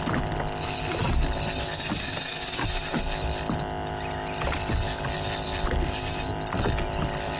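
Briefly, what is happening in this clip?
Fishing reel ticking with a fast ratcheting click as line moves through it, over a steady hum.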